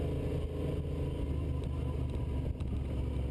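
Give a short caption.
Sport motorcycle engine running at part throttle, its revs easing down from about 4,500 to 2,500 rpm as the bike slows.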